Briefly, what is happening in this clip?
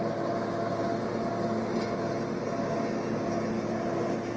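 Bucket-wheel excavator running: a steady machine drone with several constant tones from its drives and gearing while the wheel works the face.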